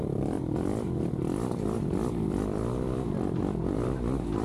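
Suzuki LTR 450 quad's single-cylinder four-stroke engine running and being revved, its pitch rising and falling again and again.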